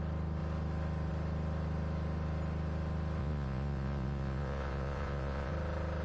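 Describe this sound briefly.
A small homemade DC-motor water pump runs with a steady hum, and water jets into a plastic tub.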